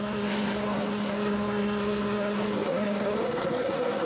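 Steady low hum over an even hiss, the constant drone of a small motor or room machinery such as a fan, with a short rustle about half a second in.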